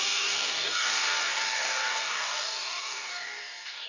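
Table saw ripping an oak stair tread: a steady whine of the spinning blade cutting through the hardwood, tapering off near the end as the cut finishes.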